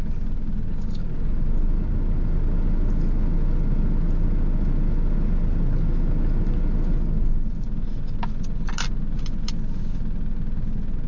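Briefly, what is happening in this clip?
A small truck's engine idling with a steady low rumble, heard from inside its cab.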